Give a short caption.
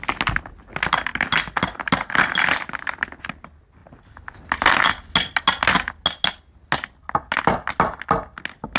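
Clinks and knocks of river pebbles being handled from a pile and set into a paving bed, with a hammer tapping the stones down. They come in bursts of quick clicks, some ringing sharply, with short pauses between.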